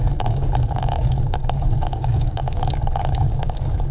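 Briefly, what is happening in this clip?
Mountain bike ridden along a cross-country trail: steady rushing wind on the microphone over the rolling tyres, with a constant rattle and clicking from the bike over rough ground.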